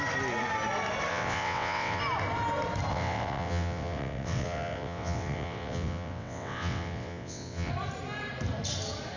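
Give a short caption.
Basketball bouncing on a hardwood gym floor during play, with players and spectators calling out in the echoing hall.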